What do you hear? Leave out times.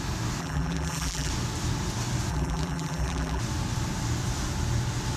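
Probat GG150 coffee roaster running mid-roast: a steady machine drone with a low hum.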